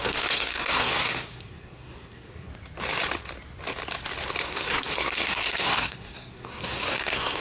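RC crawler's tyres rolling over dry leaf litter and twigs: crinkling and crackling in uneven bursts, with a lull of about a second and a half early on.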